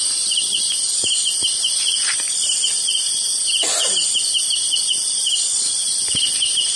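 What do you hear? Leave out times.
Night insect chorus: crickets chirping in quick, even pulses over a steady high-pitched insect buzz.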